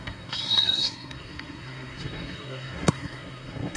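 A football kicked once: a single sharp thud about three seconds in, over quiet outdoor background. A short rising high-pitched chirp sounds about half a second in.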